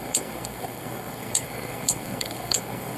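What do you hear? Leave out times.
Computer mouse buttons clicking, about ten sharp clicks.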